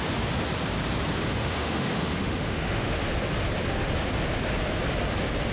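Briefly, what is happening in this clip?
Niagara Falls' water crashing down close by: a steady, dense roar of falling water.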